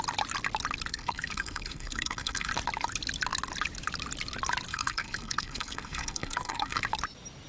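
Varied tit bathing in a rock pool: faint splashing, with many small droplets pattering on water and rock, stopping a little after six and a half seconds in.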